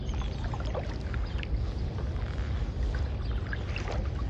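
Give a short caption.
Kayak being paddled on calm water: small splashes and drips from the paddle, with scattered light clicks and knocks, over a steady low rumble.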